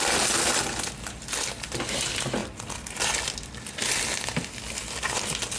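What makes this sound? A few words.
rustling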